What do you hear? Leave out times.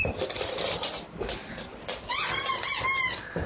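Squeaky dog toy squeaking in short bursts as a Bichon Frise plays with it.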